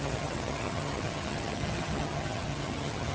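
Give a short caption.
Ocean waves breaking and washing up on a sandy beach, a steady rushing wash of surf, with wind buffeting the microphone in uneven low rumbles.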